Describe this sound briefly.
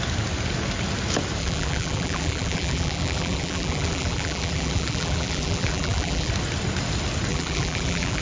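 Steady rain-like hiss from the flowing river and meat frying in a pan on a portable gas stove, with a few sharp taps of a knife on a plastic cutting board.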